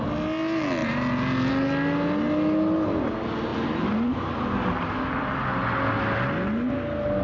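Two hypercars accelerating hard side by side, one of them a Bugatti Veyron with its quad-turbo 8-litre W16. The engine note climbs through each gear and drops back at each of several upshifts.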